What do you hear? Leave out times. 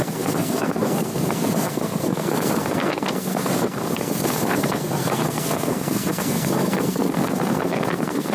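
Motorboat running at speed towing a tube, with wind buffeting the microphone and the rush of churning wake water; a low, steady engine hum sits under the noise.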